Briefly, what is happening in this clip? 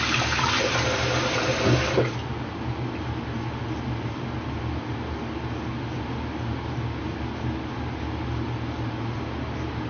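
Bathroom sink tap running, with water pouring into the basin.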